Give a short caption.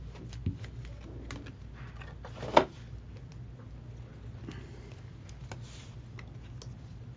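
2024 Topps Chrome Cosmic baseball cards being handled and flipped through by hand: soft, scattered rustles and clicks of card stock.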